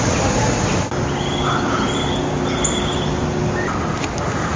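Outdoor background noise, a steady hiss and rumble, with a few short bird chirps.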